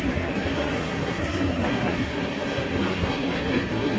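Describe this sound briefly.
CPKC manifest freight train passing at close range: a steady, even rumble of the train rolling on the rails.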